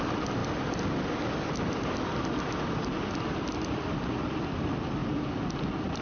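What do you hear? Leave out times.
Steady wind noise on the microphone and tyre rumble on concrete as a Carraro Big 827 mountain bike coasts downhill at speed, with scattered small rattles from the bike.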